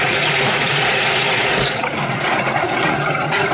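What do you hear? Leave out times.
Plastic hydration bladder and its tube handled, crinkling and knocking against a stainless steel sink.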